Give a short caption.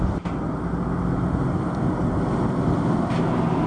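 Motor vehicle engine running steadily.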